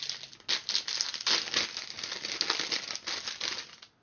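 Clear plastic bags holding model kit sprues crinkling as they are handled and pulled about, a dense crackling rustle with a short break about half a second in that cuts off suddenly near the end.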